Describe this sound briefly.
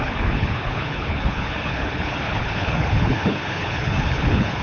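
Airbus A220 jet's Pratt & Whitney PW1500G geared turbofans running at low thrust.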